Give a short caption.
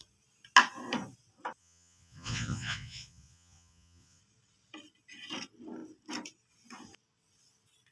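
A serving spoon and beef marrow bones clinking and knocking against a serving dish as curry is dished out: a handful of separate clinks and knocks with quiet gaps between.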